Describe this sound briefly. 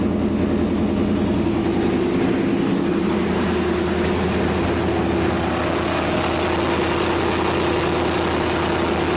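Chevy 350 small-block V8 with throttle body injection idling steadily in a 1989 Suburban.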